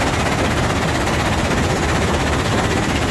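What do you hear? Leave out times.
Steady, loud mechanical din of a McCloskey R155 mobile screening plant running with lime rock: diesel engine, shaking screen deck and rock rattling through the screens, with no break.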